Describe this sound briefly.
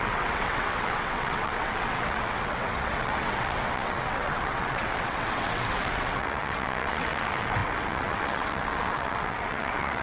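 Steady highway traffic noise, a continuous hiss of tyres on the road.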